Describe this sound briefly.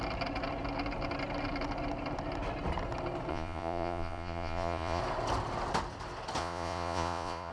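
Mechanical bull ride machine's motor running steadily.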